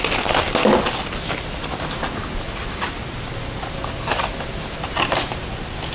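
A clear plastic sleeve rustling as a stiff card is slid out of it, loudest about a second in, followed by a few faint, brief paper rustles as the folded card is opened and handled.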